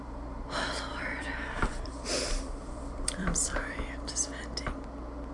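A woman whispering a few breathy words, between about a half and four and a half seconds in, over a steady low electrical hum.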